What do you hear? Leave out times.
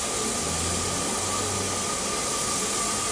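Steady hiss of steam escaping from a stationary LNER K4 2-6-0 steam locomotive, with a constant whistling tone running through it.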